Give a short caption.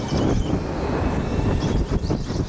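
Go-kart racing heard from a helmet-mounted camera.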